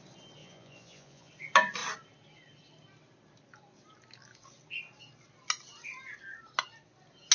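Metal ladle clinking and scraping against a metal cooking pot and a glass bowl while noodles are served out, with a few sharp clinks, the loudest about one and a half seconds in.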